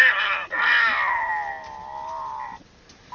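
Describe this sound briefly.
Horses whinnying.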